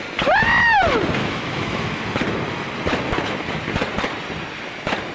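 Fireworks going off, with repeated sharp pops and crackles. About half a second in, a loud whistling tone rises and then falls, lasting just under a second.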